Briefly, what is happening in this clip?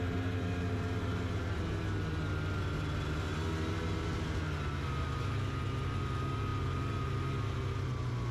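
Taiga Varyag 550 snowmobile's two-stroke engine running under way, its pitch rising and falling with the throttle.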